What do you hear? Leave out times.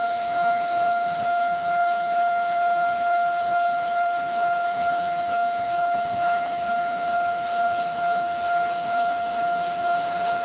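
Railway level-crossing warning bell sounding continuously, a steady high tone with an overtone that pulses slightly.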